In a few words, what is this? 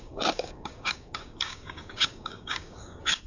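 knife on tin can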